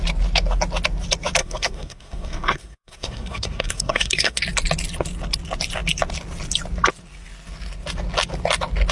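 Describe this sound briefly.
Close-miked chewing and wet mouth smacking on a mouthful of spicy webfoot octopus, beef and rice: a dense run of quick clicks and squelches, broken by a few short pauses.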